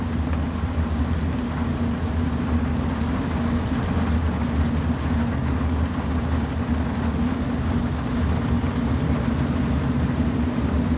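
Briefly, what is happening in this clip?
Car driving on rain-wet city streets, heard from inside: a steady low rumble of engine and tyres with an even hiss of road noise.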